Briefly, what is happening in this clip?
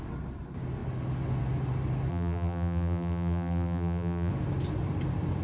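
Train running at speed, heard from inside the carriage: a steady rumble of running gear with a low, even hum.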